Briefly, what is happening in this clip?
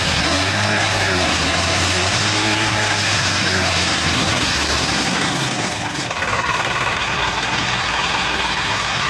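Sonalika DI 50 RX tractor's diesel engine running steadily as it works through a flooded paddy field.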